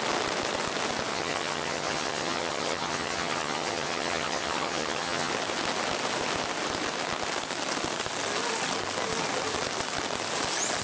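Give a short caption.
Heavy rain falling steadily on a wet patio and garden plants.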